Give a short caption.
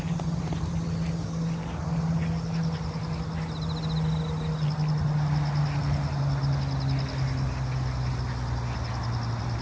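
A steady low engine drone, its pitch drifting slowly.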